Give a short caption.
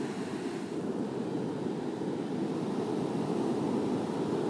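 Ocean surf breaking on a sandy beach.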